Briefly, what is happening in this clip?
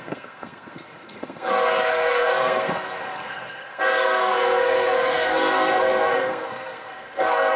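Horn of a Kansas City Southern GE ES44AC locomotive sounding the grade-crossing signal: two long blasts, a short one.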